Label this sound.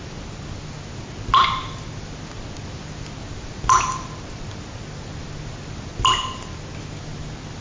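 water drip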